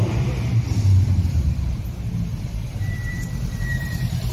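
Deep, steady exhaust rumble from a BMW 6 Series convertible's quad-pipe exhaust idling in slow traffic. A brief thin high whistle sounds about three seconds in.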